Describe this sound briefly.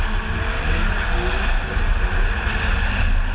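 A car's engine revving up and down again and again while its tyres skid and squeal through drifts, heard from inside the cabin.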